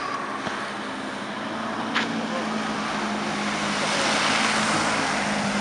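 Ski Nautique tow boat's engine running at speed with a steady drone, and a slalom skier's spray hissing. The hiss swells as boat and skier pass close, loudest a little past the middle. One sharp click comes about one and a half seconds in.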